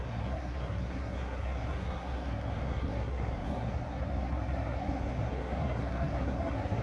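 PKP Cargo electric locomotive running light along the track, a steady low rumble with a steady tone that grows stronger about four seconds in.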